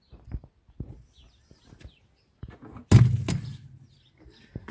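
Scattered light knocks and clicks, with one loud thump a little past halfway.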